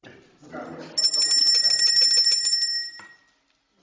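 A bell rung rapidly for about two seconds, starting about a second in: a high, bright ringing made of fast repeated strikes that then stops, calling the meeting to order. Voices murmur in the room before the ringing starts.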